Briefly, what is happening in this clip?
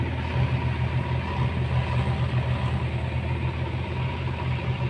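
Diesel tractor engine running steadily under load, a low even throb, as it pulls a trolley heaped with soil.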